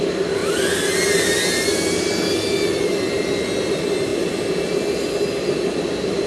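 Makerfire Armor 65 Plus brushed tiny whoop drone's motors spinning up for takeoff, with a whine rising in pitch about half a second in. It then holds a steady high whine that fades as the drone flies off.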